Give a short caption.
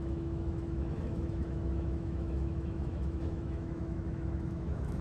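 Mark VI monorail train in motion, heard from inside the car: a loud, steady low rumble with a constant hum.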